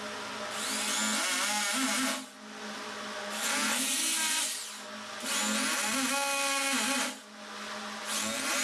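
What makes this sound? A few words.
electric drill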